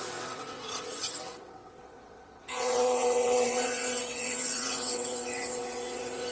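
Radial arm saw fitted with a stacked dado head cutter, running with a steady whine and cutting across wood, one of several passes to hog out a rabbet. The cutting noise drops away for about a second around one and a half seconds in, then a fresh pass starts and cuts loudly.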